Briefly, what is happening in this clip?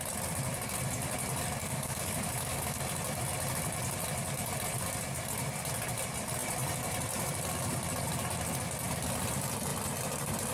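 First-generation Chevrolet Camaro drag car's V8 idling steadily while the car creeps along at low speed, with no hard revving.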